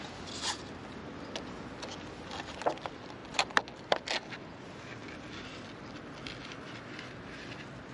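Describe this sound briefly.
Cloth bag of an insect beating net rustling and scraping as gloved hands work through it.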